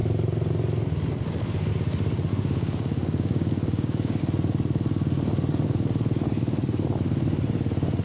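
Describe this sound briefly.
Motorcycle engine running steadily while riding, heard from the passenger seat, with road and traffic noise.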